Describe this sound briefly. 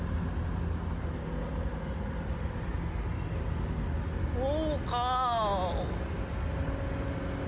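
Steady road noise and engine hum of a car driving, heard from inside the cabin.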